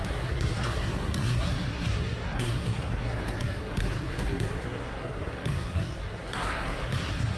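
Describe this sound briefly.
Several basketballs bouncing irregularly on a hardwood gym floor, with chatter of voices in the large hall.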